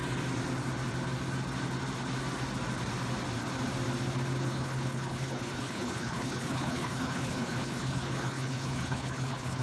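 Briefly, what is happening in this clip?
Steady machinery drone of an aluminium checker plate production line.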